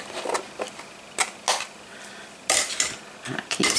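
A few short, sharp scissor snips spaced out, the loudest a little past the middle, as a small piece is trimmed off a papercraft envelope.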